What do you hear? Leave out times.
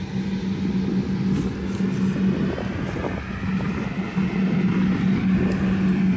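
A group of four Case IH Steiger 715 four-wheel-drive tractors driving across a field, their diesel engines running with a steady hum. Wind buffets the microphone.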